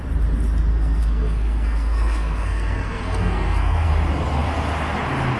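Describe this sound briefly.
City street ambience.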